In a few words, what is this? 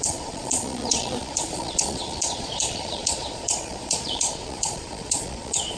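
junco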